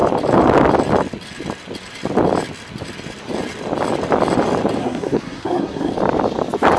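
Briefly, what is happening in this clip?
Outdoor street noise heard through the built-in microphone of a moving Yi 4K Action Camera.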